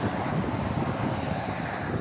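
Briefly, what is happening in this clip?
A passing vehicle.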